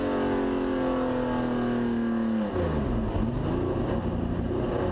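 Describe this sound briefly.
1973 BMW 3.0 CSL race car's straight-six engine at full racing load, the pitch climbing through the revs and dropping sharply at each gear change, several times over, with stretches of lifting and braking.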